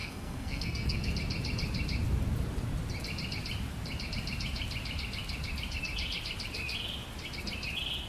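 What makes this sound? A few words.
bird and rain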